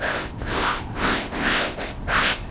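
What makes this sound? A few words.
brush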